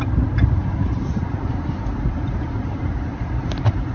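Steady low rumble of the repo truck running, heard from inside its cab.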